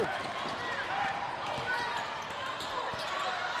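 A basketball being dribbled on a hardwood gym floor, bouncing repeatedly, under the chatter of players and spectators in a large hall. A shout ends just as it begins.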